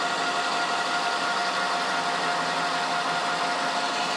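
American Tool Works lathe running steadily while a turning insert faces the end of a 1.5-inch metal bar: a constant machine hum with a steady tone through it.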